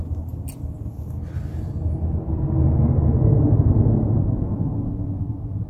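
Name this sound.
metal jingling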